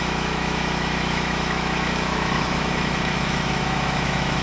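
Portable gasoline generator engine running steadily. About two and a half seconds in, a second engine sound with an even pulsing beat joins it as a small Honda inverter generator starts, leaving two generators running together.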